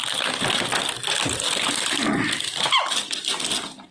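Small plastic toy pieces and their moulded plastic packaging tray clicking and rustling as they are handled, with a short falling squeal, most likely from a small child, about three seconds in.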